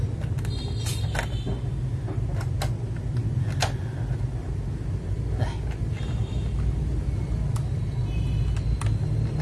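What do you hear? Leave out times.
Scattered light plastic clicks and taps of XDA-profile keycaps being handled and pressed onto the switches of a GamaKay LK67 mechanical keyboard, over a steady low rumble.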